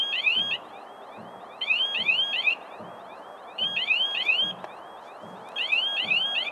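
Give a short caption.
Railway level crossing warning sounder.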